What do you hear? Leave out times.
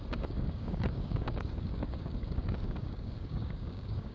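Wind buffeting the microphone of a Cycliq bike camera on a road bike racing at about 45 km/h, a loud, steady rumble with scattered small clicks.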